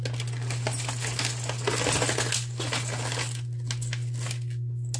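Crinkling and rustling with small clicks as jewelry is picked through by hand, busiest for the first three seconds or so and then sparse. A steady low hum runs underneath.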